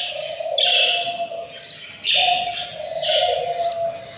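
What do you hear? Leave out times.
Budgies chirping, one short call repeated over and over in a steady rhythm.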